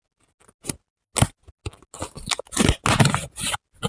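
Small red paper hongbao envelope being handled and opened by hand: a couple of short crisp clicks, then a run of paper crackling and rustling in the second half.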